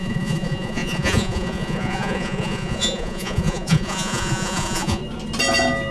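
BN GTL8 tram's low rumble, with scattered clicks and knocks. A set of steady tones comes in about five and a half seconds in.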